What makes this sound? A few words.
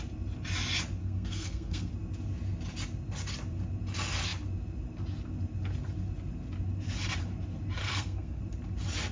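knife cutting card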